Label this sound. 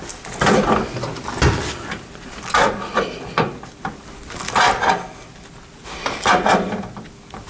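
hand seamer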